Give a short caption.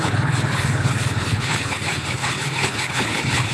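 A potato being slid back and forth across a wooden mandoline slicer's blade in a bowl of water, cutting thin slices with a short scrape at each stroke, over a steady low hum.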